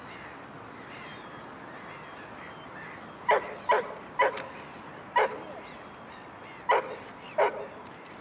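A dog barking: about eight short, sharp barks, singly and in quick pairs, starting about three seconds in, over a steady outdoor hiss.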